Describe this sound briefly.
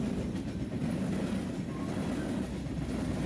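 Freight train cars (tank cars and flatcars) rolling past close by at steady speed: a loud, continuous rumble of steel wheels on rail, with scattered clicks as the wheels cross rail joints.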